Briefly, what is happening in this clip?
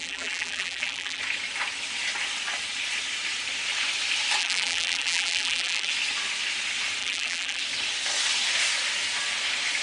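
Whole chicken sizzling steadily as it browns in oil and butter in a pot on a ceramic hob. A few faint knocks come from the chicken being handled and turned over in the pot.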